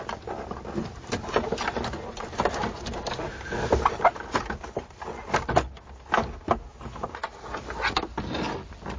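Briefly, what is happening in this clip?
Irregular plastic clicks, knocks and rattles from a pickup truck's plastic dashboard bezel and its wiring being handled and pulled as the radio connectors are worked loose.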